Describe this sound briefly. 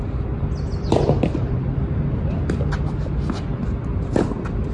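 Tennis rally.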